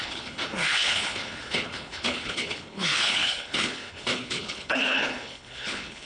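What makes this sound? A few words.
grunting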